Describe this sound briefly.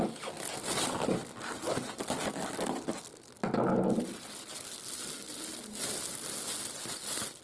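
Thin plastic bag crinkling and rustling as it is handled and pulled off a boxed statue.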